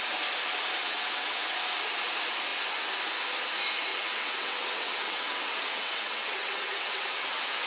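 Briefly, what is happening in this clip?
Loaded container freight wagons rolling past on the rails: a steady, even noise of wheels on track, with a faint steady high tone over it.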